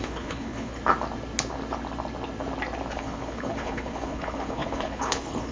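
A person drinking straight from a paper carton, with liquid sloshing and faint swallowing and a few sharp mouth or carton clicks in the first two seconds.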